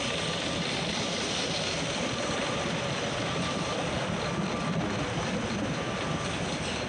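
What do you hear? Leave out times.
Steady rushing noise of wind and movement on a moving camera's microphone.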